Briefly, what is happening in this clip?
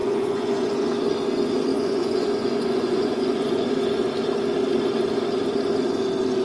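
Steady hum with an even hiss above it.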